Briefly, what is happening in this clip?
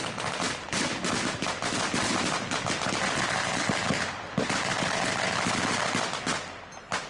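Blank-firing WWII rifles and machine guns.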